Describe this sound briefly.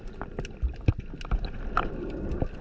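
Underwater sound through an action camera's housing while diving: a steady rush and gurgle of moving water with scattered sharp clicks.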